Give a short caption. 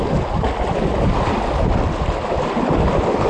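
Choppy reservoir water splashing and lapping against a rocky shore in a steady wash, with wind on the microphone.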